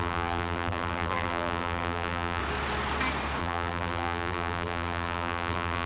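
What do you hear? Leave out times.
Steady road traffic noise from a busy city street, with voices faintly mixed in.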